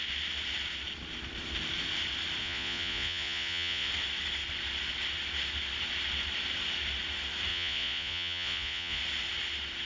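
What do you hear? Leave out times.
Steady wind rush on the onboard camera microphone of a Honda VTR1000 motorcycle being ridden at road speed, with the bike's V-twin engine droning low underneath.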